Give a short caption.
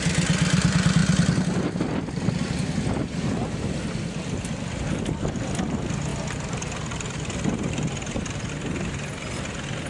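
WWII-era military jeeps and a truck driving past close by, one after another. Their engines run at low speed and rise and fall in pitch as each vehicle pulls through and away.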